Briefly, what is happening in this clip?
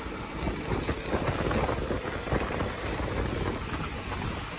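A freight train's open wagons rolling slowly past, their wheels clattering and rattling steadily over the rail joints.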